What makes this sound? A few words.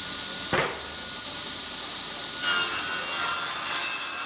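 table saw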